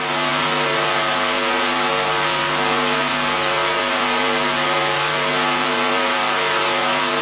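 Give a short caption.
Steady electrical hum and buzz with no voice or crowd: the audio feed has dropped out, leaving only the line's hum.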